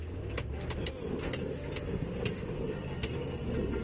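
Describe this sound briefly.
Engine of a lifted International Scout running at crawling speed under load as it climbs concrete ledges. Sharp clicks and knocks from rocks and tyres are scattered through it.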